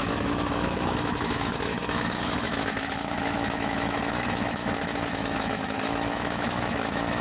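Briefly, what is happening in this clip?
Handheld gas-engine jackhammer running steadily as it breaks into the sidewalk for a new stop sign post.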